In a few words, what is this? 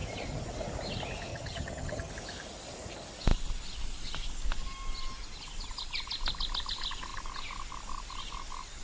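mountain bike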